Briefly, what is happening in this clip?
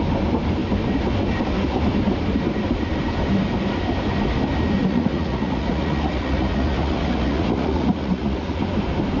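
Vintage Manx Electric Railway electric tramcar running along its narrow-gauge track, heard from on board.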